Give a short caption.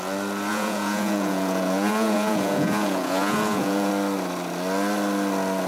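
Radio-controlled aerobatic model airplane's engine and propeller running hard, the pitch rising and falling with the throttle as the plane hovers nose-up and manoeuvres.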